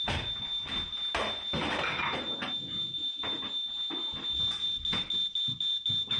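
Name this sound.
smoke alarm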